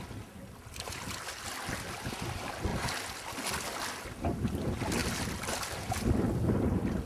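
Wind buffeting the microphone over the wash of choppy sea water, with the low rumble of the gusts growing stronger about halfway through.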